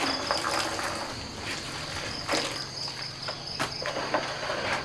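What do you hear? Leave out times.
Clothes being hand-washed in a plastic basin under a running tap.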